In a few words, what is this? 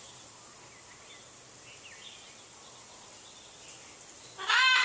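macaw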